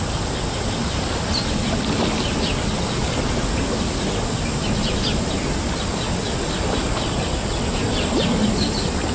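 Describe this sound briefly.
Birds chirping.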